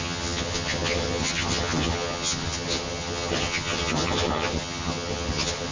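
Dachshund puppies play-fighting: irregular light clicks and scuffles of small paws and claws on a padded bed and hardwood floor.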